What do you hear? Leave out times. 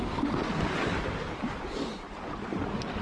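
Sea waves washing and breaking over rocks, surging louder and softer, with wind buffeting the microphone.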